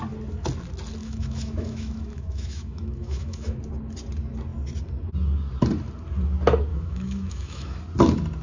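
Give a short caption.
A few short knife clicks while potatoes are peeled.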